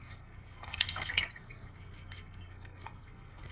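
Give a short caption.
Water splashing and dripping in a large stainless steel bowl as a cat paws at it.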